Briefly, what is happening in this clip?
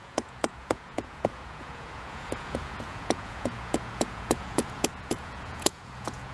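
Wooden baton striking the spine of a small ceramic-bladed knife over and over, batoning it down into a short stick to split it.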